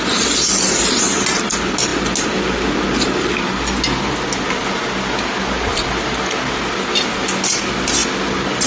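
Someone eating from a bowl: scattered light clicks of a utensil against the dish over a steady low background hum.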